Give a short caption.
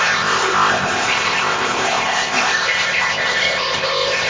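A simple tune of stepped notes in a horn-like tone, played continuously and loud.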